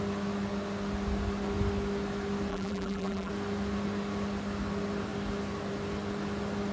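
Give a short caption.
Steady hum made of two level tones, a lower and a higher one, over faint hiss, with a few soft low knocks scattered through it.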